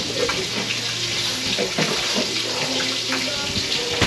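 Steady hiss of running water, with a low hum and faint voices underneath.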